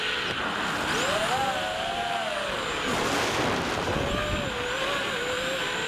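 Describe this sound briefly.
Brushless motors of a ZMR250 racing quadcopter (Racerstar 2204 2300KV motors, 5045 props) whining in flight, recorded on board.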